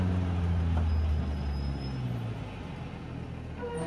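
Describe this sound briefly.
SEAT Leon Supercopa race car's engine heard from inside the cockpit, running with a steady drone while the car rolls slowly down the pit lane.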